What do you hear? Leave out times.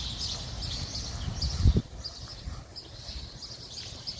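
Small birds chirping repeatedly in the background.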